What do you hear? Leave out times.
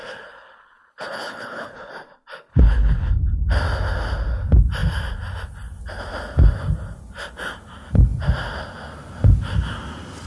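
Heavy, gasping breaths in separate airy bursts.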